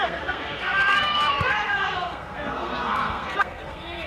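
Shouted calls from players on an open football pitch during play: several loud, high-pitched shouts, the longest about a second in, over outdoor background noise.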